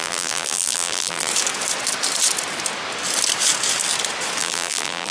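Plastic food packaging crinkling and crackling in the hands as it is opened, in irregular clusters of rustles that stop about four and a half seconds in, over a steady hiss.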